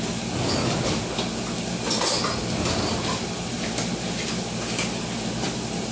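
Yuca patties frying in hot oil in a frying pan over medium heat: a steady sizzle with scattered small pops and crackles, and one louder pop nearly two and a half seconds in.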